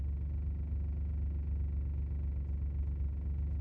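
A buggy's engine idling steadily: an even, low rumble with no change in speed.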